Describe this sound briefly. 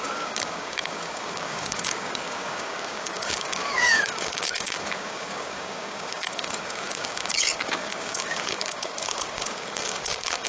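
Irregular clicks, taps and rustles of cut foam shower board panels being handled, stood up and pressed together by hand on a workbench.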